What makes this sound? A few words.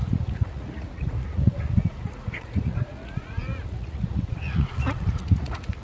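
duck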